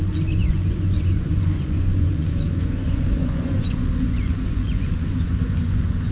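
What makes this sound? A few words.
golf club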